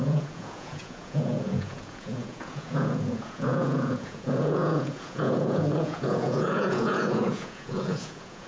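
Puppies play-fighting and growling: short growls one after another, loudest and highest around six and a half seconds in.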